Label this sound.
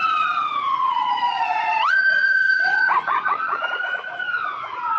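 siren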